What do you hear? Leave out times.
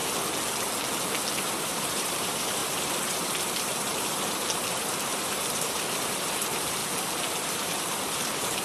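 Steady rain falling, an even, unbroken hiss with no single drops or other sounds standing out.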